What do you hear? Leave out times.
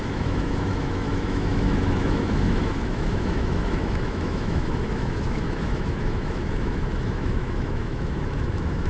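Motorcycle riding along a rain-wet road: a steady mix of engine and wind noise, with no change in pace.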